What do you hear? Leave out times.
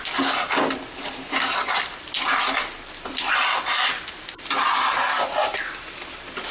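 Metal spatula stirring and scraping a thick rice-and-coconut batter around a kadhai in irregular strokes.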